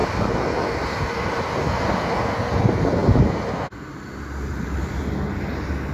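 Northern CAF Civity multiple unit passing close by, a steady rush of wheels on rail and running gear. About three and a half seconds in it cuts off abruptly, and a quieter low rumble with wind on the microphone follows.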